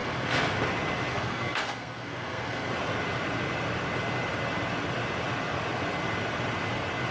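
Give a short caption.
Steady whoosh of a kitchen exhaust fan with a faint high whine.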